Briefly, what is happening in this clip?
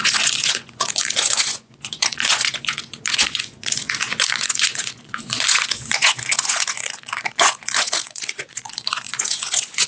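Clear plastic wrapping crinkling and crackling as hands pull it off a paperback book, in irregular rustles with short pauses between.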